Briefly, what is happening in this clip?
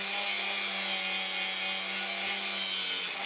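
Handheld electric angle grinder with an abrasive disc grinding a leaf-spring steel machete blade: a loud, steady hissing grind over a motor whine that dips and recovers over and over as the disc bites into the steel.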